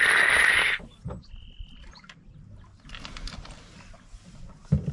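Drinking from a glass water bottle: a loud, noisy rush lasting about a second at the start, then a short high peep, faint handling noise and a low knock near the end.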